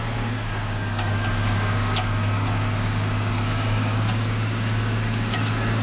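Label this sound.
tractor engine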